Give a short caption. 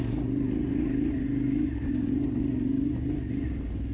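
Yamaha Ténéré 700's parallel-twin engine running through an Akrapovič exhaust with the dB killer removed, pulling steadily along a dirt track.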